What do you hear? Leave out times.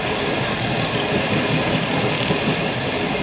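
A moving train heard from on board: the steady running noise of wheels on rails, with a few sharp clicks along the way.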